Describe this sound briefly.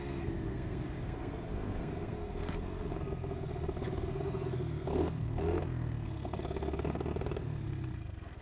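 Pit bike engine revving and shifting up through the gears, each rise in pitch dropping back at a gear change.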